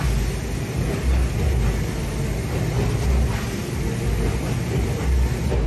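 Packaging-line conveyor machinery running: a steady mechanical rattle and rumble, with irregular low thuds every second or two.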